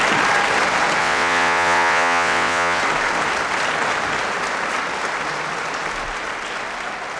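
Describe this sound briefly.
Audience applauding steadily.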